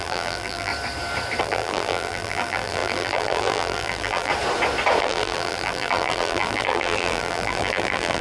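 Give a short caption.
Electric train approaching on jointed track.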